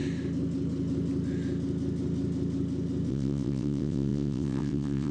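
Exhaust of a 2005 Ford F-350's 6.8 L Triton V10 idling steadily, heard at the tailpipe.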